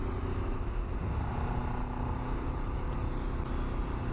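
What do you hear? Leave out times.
Kawasaki Ninja 500 parallel-twin motorcycle engine running at a steady road speed, under heavy wind rumble on the microphone, with tyres on wet pavement.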